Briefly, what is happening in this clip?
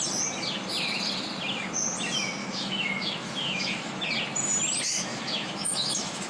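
Several songbirds chirping and singing at once, short quick whistled notes overlapping, over a steady low background hum.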